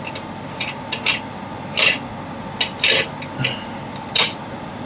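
Handling noise of an Elgato Wave 3 microphone being twisted and unscrewed from a Rode PSA1 boom arm: about eight scattered small clicks and knocks of plastic and metal parts, the loudest near the end.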